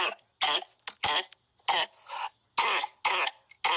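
A person coughing in a fit: a rapid run of about ten short, harsh coughs, two or three a second.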